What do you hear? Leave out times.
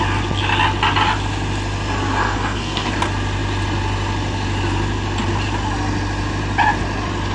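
JCB 3DX backhoe loader's diesel engine running steadily under load as the backhoe digs and dumps soil.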